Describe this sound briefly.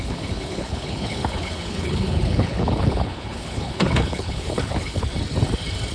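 Open-top Blackpool Boat tram 227 running on the tramway, heard from on board.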